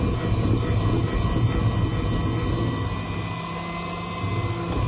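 Electric hand mixer running steadily, its wire beaters whisking a thick cake batter in a glass bowl until no flour lumps remain.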